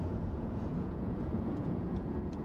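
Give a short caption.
Alfa Romeo Giulia 2.2 JTD four-cylinder turbodiesel heard from inside the cabin while driving.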